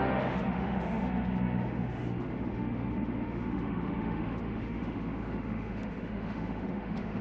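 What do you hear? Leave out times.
A motor running steadily.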